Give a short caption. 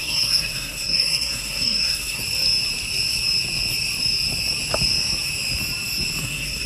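Steady high-pitched chorus of insects, a continuous shrill buzz, with a low rumble beneath and a couple of faint clicks.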